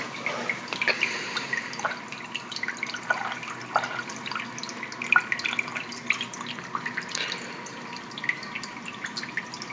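Water trickling and dripping into an aquarium, quietly, as a steady faint splash with many small irregular plinks, like a filter's return flow breaking the surface of the tank.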